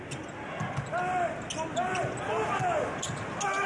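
Live basketball game sound: a basketball bouncing on the hardwood court, with players shouting, over arena background noise.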